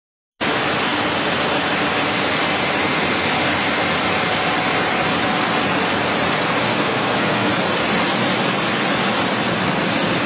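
Steady, loud rushing air noise of a Busellato CNC router's integrated dust extraction as the automatic unloader sweeps the nested-based table clean. It starts abruptly about half a second in.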